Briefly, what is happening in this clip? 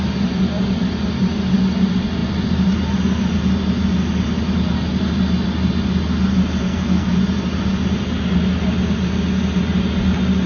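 Steady cabin noise inside a Delta Airbus A350-900 taxiing: the Rolls-Royce Trent XWB engines at taxi power and the airframe rolling make an even, low hum with a hiss above it.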